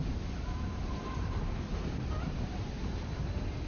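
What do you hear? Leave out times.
Steady low rumble and wind buffeting on the phone's microphone while riding in a spinning fairground ride car, with faint funfair sounds behind.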